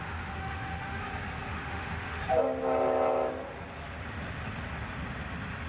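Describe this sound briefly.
Diesel-hauled freight train passing: the locomotives' engines running and the hopper wagons rolling along the track.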